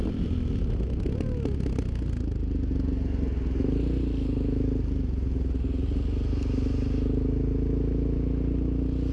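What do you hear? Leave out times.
Motorcycle engine running under way, heard from the rider's helmet camera with wind rushing over the microphone. The engine note drops and climbs with the throttle and gear changes.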